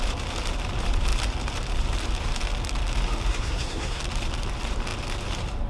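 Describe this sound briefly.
Heavy rain hitting a car's windshield and roof over a steady low tyre and road rumble from a 2010 Toyota Camry driving on a wet highway, heard from inside the car.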